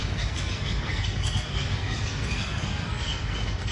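Outdoor woodland ambience: a steady low rumble with scattered short, high bird chirps.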